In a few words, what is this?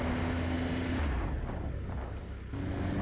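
motorcycle engine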